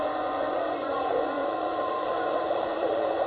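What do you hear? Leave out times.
Hissy, muffled radio-like sound with voices too indistinct to make out.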